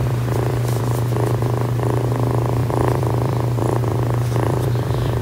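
Young tuxedo kitten purring close to the microphone: a steady low rumble that pulses rhythmically with its breathing.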